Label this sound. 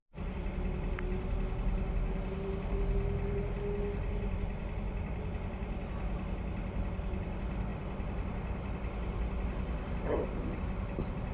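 motorcycle engine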